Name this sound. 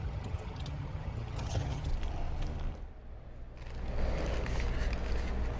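gym chalk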